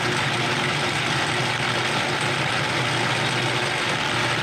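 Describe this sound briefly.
Metal lathe running while a carbide-insert tool turns a step into a round metal workpiece: a steady machine hum with cutting noise.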